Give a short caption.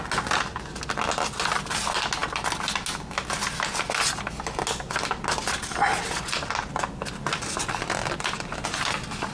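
A sheet of pre-creased origami paper crackling and crinkling under the fingers as small creases are pinched around a square of the grid: a run of quick, irregular crackles.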